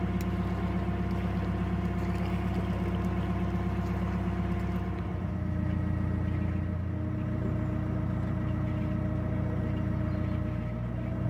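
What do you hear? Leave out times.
A narrowboat's inboard diesel engine running steadily while the boat cruises, a low hum with a steady drone on top.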